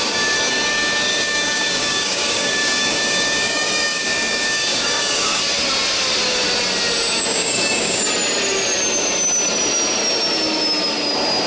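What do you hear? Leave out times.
Homemade turbine jet engine spun up by a handheld electric starter motor.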